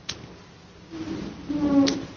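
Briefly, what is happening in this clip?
Two faint taps as letters are typed on a phone's on-screen keyboard.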